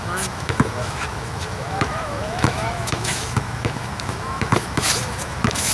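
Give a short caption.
Basketball dribbled on an outdoor hard court: sharp bounces coming in quick, uneven runs.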